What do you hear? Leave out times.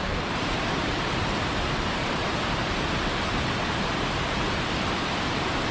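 A waterfall's steady, even rush of falling water.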